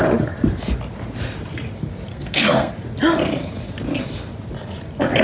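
Teacup Maltese and Aussiedoodle puppy play-fighting: about four short bursts of dog noise, the loudest near the end.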